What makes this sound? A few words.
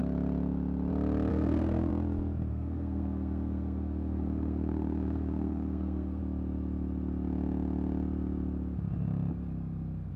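motorcycle engine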